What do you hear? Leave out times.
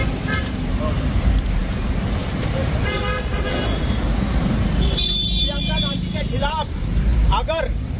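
Road traffic running past.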